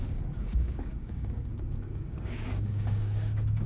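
Soft rustling of a tea towel being folded in half and smoothed flat by hand on a cutting mat, with a small click early on. A low steady hum grows stronger in the second half.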